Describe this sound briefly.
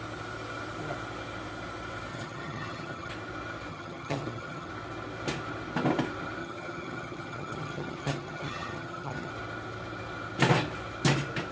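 Scattered metallic knocks and clanks as the steel frame, sections and legs of a traction bed are handled and adjusted.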